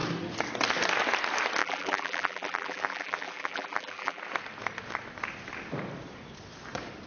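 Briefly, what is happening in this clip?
Rubik's cube being turned fast.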